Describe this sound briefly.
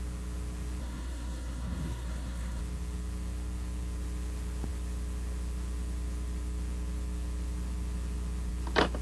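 Steady mains hum with an even hiss.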